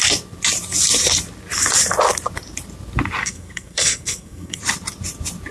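Sheets of paper rustling and shifting as worksheets are handled, with scattered light clicks and taps.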